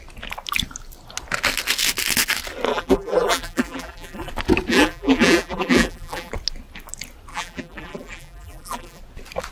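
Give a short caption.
Close-miked eating: a slice of bread dipped in tomato-and-egg sauce with stretchy cheese being bitten and chewed, with wet, sticky mouth sounds and crunches.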